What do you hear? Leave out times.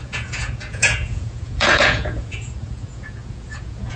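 A few short clinks and knocks as a metal wire lantern is set down on a wooden floor.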